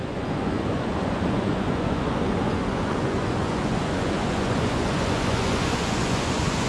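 Rocky jungle stream rushing over boulders and small rapids: a steady, even noise of flowing water.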